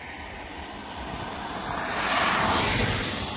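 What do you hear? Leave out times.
A road vehicle passing by.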